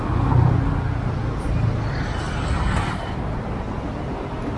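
City street traffic: a motor vehicle passing close by with a low engine rumble, loudest in the first three seconds, over the steady noise of the avenue.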